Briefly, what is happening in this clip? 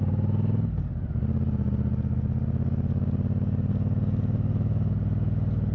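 Triumph Bonneville Bobber's 1200 cc parallel-twin engine running under the rider at low city speed, its exhaust note rising and falling with the throttle.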